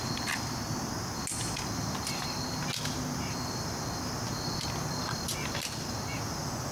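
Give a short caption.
Sharp clicks and clacks of a pistol being drawn and reloaded.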